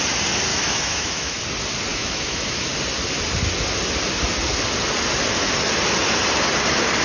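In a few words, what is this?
waterfall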